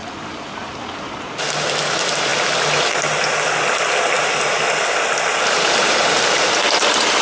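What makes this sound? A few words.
frying oil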